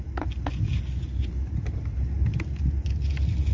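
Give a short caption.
Wind rumbling on the microphone.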